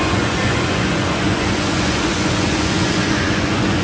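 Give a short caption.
CNC router spindle running steadily while milling grooves into a wooden panel: a steady hum over a rushing noise.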